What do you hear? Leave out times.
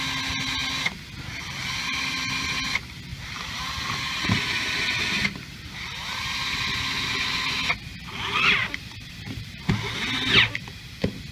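Pneumatic screwdriver driving the head screws of a diaphragm pump one after another.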